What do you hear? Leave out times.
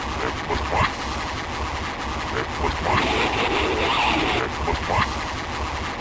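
Noisy opening of a black metal album: a steady low rumble and hiss.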